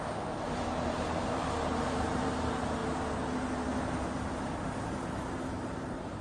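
Mercedes-Benz Actros truck driving at highway speed: steady diesel engine drone with tyre and wind noise. A humming tone holds from about half a second in until shortly before the end.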